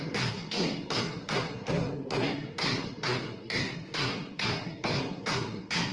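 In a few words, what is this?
hammer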